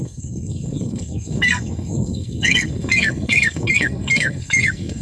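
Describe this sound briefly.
Female francolin (teetar) calling.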